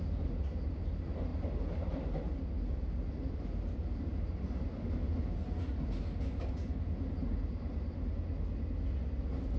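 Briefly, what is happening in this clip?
Vande Bharat Express train running at speed, heard from on board: a steady, loud running noise with a heavy low rumble and a few faint clicks.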